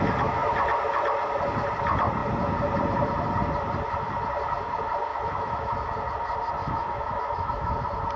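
Freight train (a fuel train) rolling by, with a steady engine drone over a rough rumble, slowly fading toward the end.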